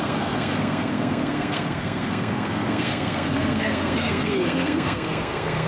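Steady engine hum of street traffic with indistinct voices and a few clicks. The sound changes abruptly shortly before the end.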